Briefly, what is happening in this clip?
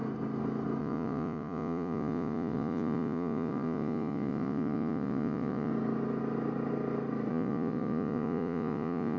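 Pasquali two-wheeled tractor's engine running steadily under load while its Berta flail mower cuts long, damp grass.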